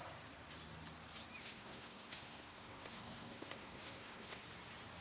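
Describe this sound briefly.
Steady high-pitched insect chorus that grows gradually louder, with a few faint ticks and short chirps over it.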